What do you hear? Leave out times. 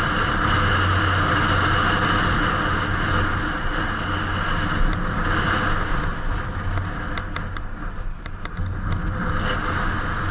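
Wind rushing over the camera microphone and tyre noise while riding an Inmotion V8 electric unicycle at street speed, with a faint steady high whine.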